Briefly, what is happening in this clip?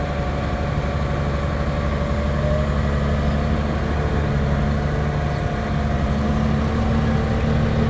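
Sampo FR68 forwarder's diesel engine running steadily at low revs as the machine drives slowly and steers.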